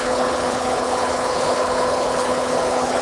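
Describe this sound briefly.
Solar pump drive (variable-frequency inverter) running under load: a steady whirring hum with a few held tones that do not change.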